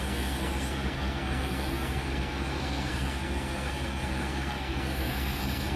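Steady low mechanical hum, unchanging throughout, with faint high chirps twice.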